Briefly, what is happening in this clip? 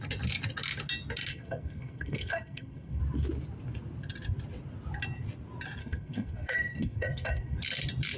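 Hand wrenches, a ratchet among them, clinking and clicking on the metal bolts and housing of a truck air dryer.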